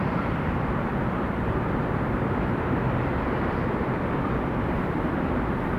Campolide, Portugal - Moinho das 3 Cruzes
Recorder in Lisbon. Between the city mess and the green mountain o Monsanto.